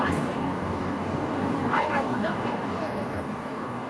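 Steady street traffic noise, with a low vehicle engine hum that fades out a little under two seconds in. Brief snatches of a woman's voice sit over it.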